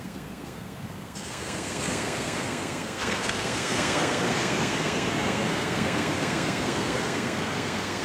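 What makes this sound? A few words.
ocean surf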